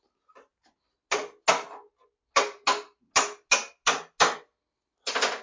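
Hammer blows on the sheet-metal fan shroud of a VW Beetle engine: about nine sharp, ringing strikes at an uneven pace, the last one longer, knocking loose the heater ducts whose pinch welds have just been ground down.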